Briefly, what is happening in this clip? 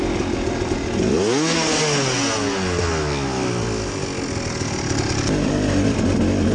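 300cc two-stroke enduro motorcycle climbing a steep slope, its engine revving up and down repeatedly as the throttle is worked.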